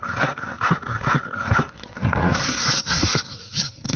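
Hand-held grinding stone (lodha) rubbed back and forth on a flat stone slab (sil), grinding dry grains: a rhythmic gritty stone-on-stone scraping, two or three strokes a second.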